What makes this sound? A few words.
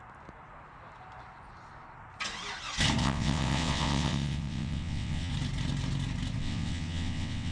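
truck engine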